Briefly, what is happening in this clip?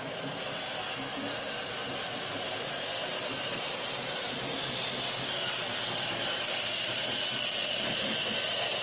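A 7.5 mm scale metre-gauge model electric locomotive and its freight wagons running on the track: a steady motor whine with rolling noise from the wheels.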